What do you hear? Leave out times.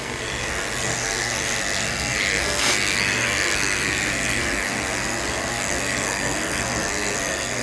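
Cordless Andis detachable-blade hair clipper running steadily while cutting short hair.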